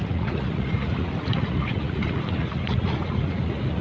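Wind buffeting the microphone at the seafront: a low, uneven rumble with a faint hiss above it.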